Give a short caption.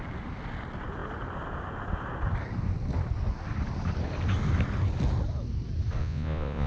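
Wind buffeting an action camera's microphone during a tandem paraglider flight: a steady, loud low rumble of rushing air, with brief voice sounds now and then.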